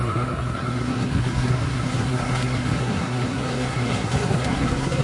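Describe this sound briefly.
Side-by-side ATV's engine running at a steady pace on a gravel trail: a constant low drone with tyre and gravel noise.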